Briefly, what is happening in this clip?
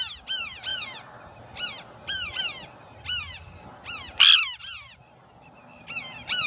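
Birds calling: short, loud calls that slide down in pitch.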